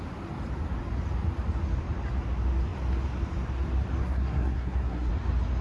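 Steady low engine rumble with a faint steady hum, outdoor city traffic noise.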